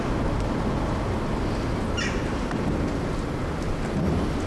Renovation work in Gdansk's old city centre: Sliding down rubble through a huge plastic tube from the 5th floor.
Gdańsk, Poland, 28 September